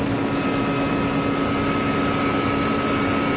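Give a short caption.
Engine of a two-seat motorised hang glider (ultralight trike) running steadily in flight, with a hum and rushing air noise heard from on board.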